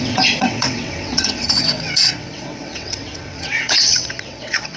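A chicken egg being cracked on a ceramic bowl: a few sharp taps in the first second, then shell crackling as it is pulled apart, loudest near the end. Birds chirp in the background.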